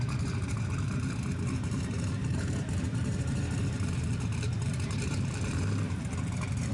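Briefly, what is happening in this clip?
Engine of a turbocharged drag-racing mini pickup running loud at the starting line.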